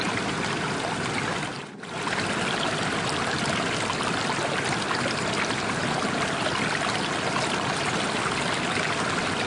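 Steady rushing water of a stream, a soft ambient water sound bed, with a brief dip in level about one and a half seconds in.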